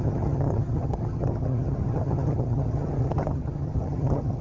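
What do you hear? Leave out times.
Bass boat running fast over choppy water: the outboard motor's steady low drone under heavy wind buffeting on the microphone, with frequent knocks of the hull slapping the waves.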